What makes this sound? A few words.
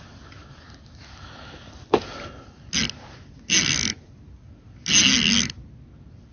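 fishing reel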